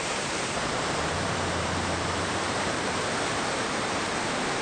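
Steady rush of a large, multi-tiered mountain waterfall (Tangle Creek Falls) cascading over rock ledges: a loud, even wash of falling water.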